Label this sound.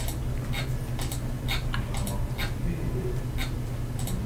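computer mouse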